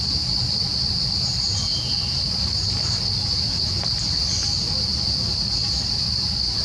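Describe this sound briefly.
Steady, high-pitched drone of an insect chorus in forest.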